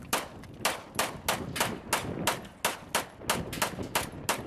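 A rapid series of sharp bangs, about three a second, loud and slightly uneven in spacing.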